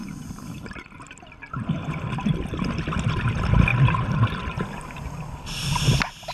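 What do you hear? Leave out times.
Scuba breathing underwater.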